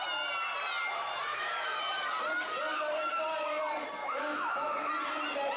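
Spectators shouting and cheering on relay runners, many voices overlapping without a break, some of them high-pitched.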